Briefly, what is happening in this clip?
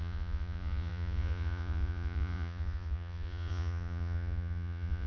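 Hero Xpulse 200 4V's single-cylinder engine through its stock exhaust, riding along: the revs climb and drop several times as it pulls through the gears. Heavy wind rumble on the microphone lies under it.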